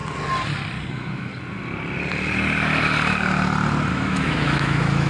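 A motor vehicle's engine running close by, a low steady hum that grows louder over the second half.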